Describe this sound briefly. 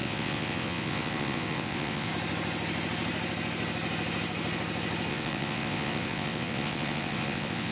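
Band sawmill running steadily, its drive motor humming evenly while the blade cuts lengthwise through a pine log.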